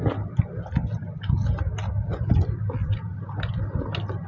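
Fingers mixing and scooping rice and mutton curry on stainless steel plates: irregular small clicks and taps against the metal, with wet eating sounds, over a low steady hum.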